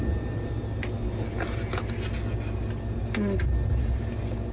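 A foil sheet-mask packet being handled and torn open: a few short crinkles and rustles over a steady low hum. A brief low murmur of voice about three and a half seconds in.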